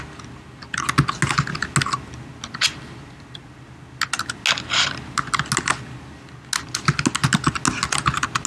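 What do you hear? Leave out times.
Typing on a computer keyboard.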